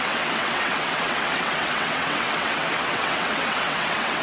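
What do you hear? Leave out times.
Small waterfall cascading over stepped rock ledges into a shallow creek: a steady, even rush of water.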